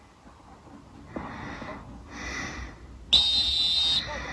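A coach's whistle blown once, a single steady shrill blast of about a second near the end, heard through a laptop's speaker. It is the whistle that signals the players to break out and play.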